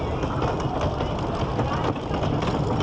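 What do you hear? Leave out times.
Wooden roller coaster train rolling along its wooden track toward the lift hill: a steady low rumble from the wheels with irregular clacks and knocks.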